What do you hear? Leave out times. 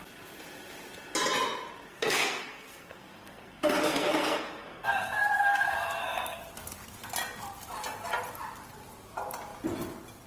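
Clatter of metal pots and utensils, a few sharp knocks that ring briefly.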